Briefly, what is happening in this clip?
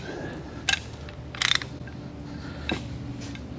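Metal clicks and clinks of a wrench working a leveling screw on a lathe, to lower the high side of the bed.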